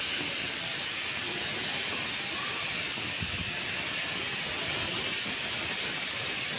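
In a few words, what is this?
pressure cooker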